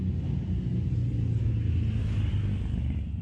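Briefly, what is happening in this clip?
Road traffic passing close by.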